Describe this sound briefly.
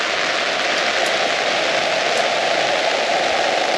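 Steady rain falling, with scattered sharper drip ticks, easing slightly as it goes on.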